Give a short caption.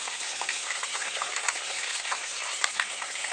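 A whole turkey deep-frying in a pot of hot cooking oil: steady, dense sizzling with many small crackling pops as water from the bird boils off in the oil.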